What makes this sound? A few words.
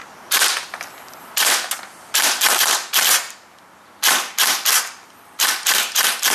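airsoft gun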